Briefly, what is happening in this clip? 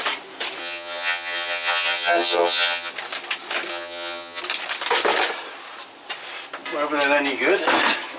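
Scattered knocks and clatter of objects being picked up and set down on a workshop bench, with a man muttering a few words in between.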